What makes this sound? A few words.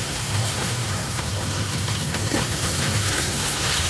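frying food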